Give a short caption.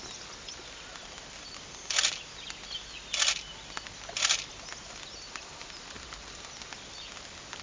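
Outdoor ambience in a light drizzle: a steady hiss with faint, scattered bird chirps.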